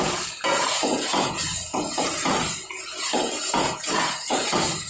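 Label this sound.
spatula stirring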